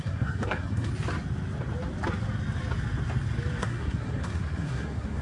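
Steady low motor rumble with scattered clinks and knocks and faint voices: street-market background noise.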